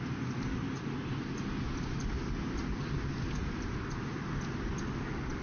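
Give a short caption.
Open-air lakeside ambience: a steady low rumble and hiss.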